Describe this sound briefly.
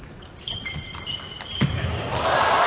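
Table tennis doubles rally: a few sharp clicks of the ball striking bats and table, and brief high squeaks of players' shoes on the court floor.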